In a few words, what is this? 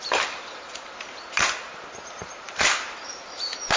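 axe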